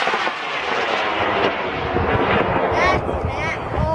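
High-power rocket motor burning just after liftoff: a loud rushing roar that slowly fades as the rocket climbs away. Voices call out near the end.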